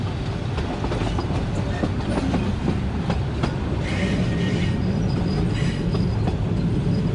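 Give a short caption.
Passenger train running at speed, heard from an open carriage window: a steady rumble of wheels on rail with scattered clicks.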